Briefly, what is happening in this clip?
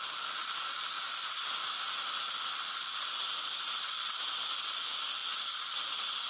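Instant Pot electric pressure cooker venting steam through its release valve in a quick pressure release, with a towel draped over the valve: a loud, steady hiss.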